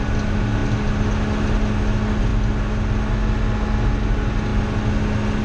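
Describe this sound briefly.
Old John Deere diesel engine running steadily at road speed, heard from inside the cab, a constant drone with a steady hum and low rumble.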